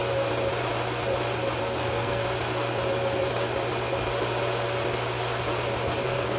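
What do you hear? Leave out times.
Hoover Power Dash Pet Go portable carpet cleaner running steadily, its hand tool working through the wool pile of a sheepskin rug.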